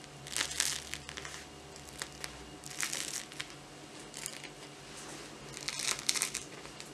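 Crisp crust of freshly baked bread loaves crackling as a hand presses and handles them, in about four short crunchy bursts.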